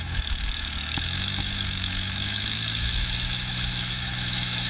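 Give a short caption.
Tracked BVP infantry fighting vehicle driving off-road: its diesel engine runs loudly, the note rising and falling several times with speed. A dense clatter of tracks and shaking hull is heard over it.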